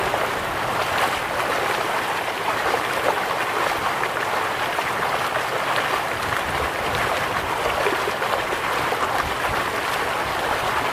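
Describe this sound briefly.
Steady rush of sea water lapping and splashing against the side of a small boat.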